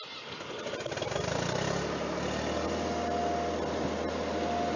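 A vehicle engine starts up and settles into a steady low running rumble.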